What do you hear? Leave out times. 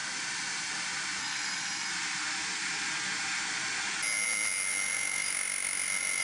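Pulsed laser stripping paint from a metal part: a loud, steady, high-pitched buzzing whine from the coating being ablated.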